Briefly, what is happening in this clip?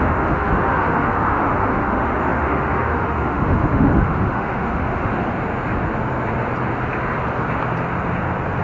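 City street ambience recorded through a tiny spy camera's built-in microphone: steady traffic noise with indistinct voices of passers-by, all sounding muffled and narrow.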